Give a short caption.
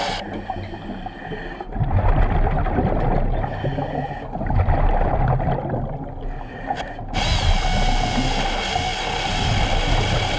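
Hydraulic chainsaw, fed about 4 gallons a minute, running and cutting into wood underwater.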